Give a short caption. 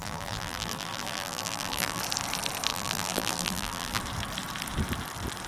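Nickel(III) oxide thermite burning in a clay flower pot with a steady hiss and crackle and a few low thumps.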